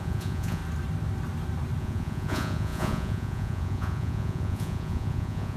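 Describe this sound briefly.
Steady low rumble of a commercial wok range and its exhaust hood.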